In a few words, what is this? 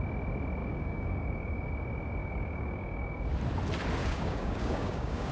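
ocean waves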